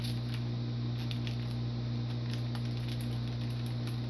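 A steady low hum fills the room, with a few faint soft rustles and ticks of a candy wrapper being handled.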